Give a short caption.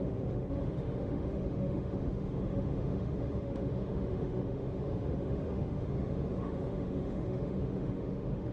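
Cabin noise of an Embraer 190 taxiing, heard from inside the cabin: its GE CF34-10E turbofan engines running steadily at taxi power. A loud, even drone with a few held tones, neither rising nor falling.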